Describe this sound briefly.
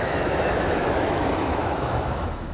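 Jet airliner engine noise: a loud rush with a high whine falling slightly in pitch.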